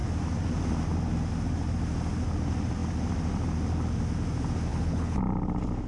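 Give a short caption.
Fishing boat's engine running under way, a steady low drone with water rushing along the hull.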